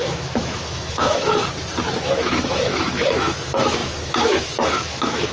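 Metal spatula scraping and clacking against a metal wok as a thick syrupy mixture is stirred, over a light sizzle. The clacks come sparsely at first, then faster and sharper in the second half.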